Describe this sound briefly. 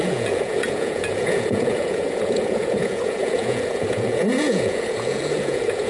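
Shallow river rushing over rocks, with a radio-controlled jet boat's motor rising and falling in pitch as it is throttled up and down.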